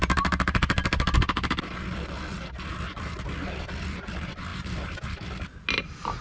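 Ball peen hammer rapidly peening the edge of a sheet of 22-gauge steel held on an anvil: a fast, even run of light metallic strikes, more than ten a second, for about the first two seconds. After that it is quieter, with one sharp knock near the end.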